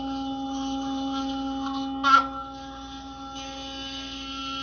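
Philips Sonicare sonic electric toothbrush buzzing steadily with a high hum while brushing teeth, with a brief louder burst about two seconds in. The sound cuts off abruptly just before the end.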